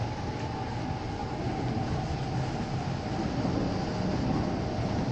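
Metro train running through an underground station: a steady, loud rumble and hiss with a low hum, growing slightly louder in the second half.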